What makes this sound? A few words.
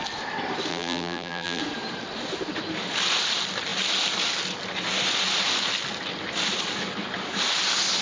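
broom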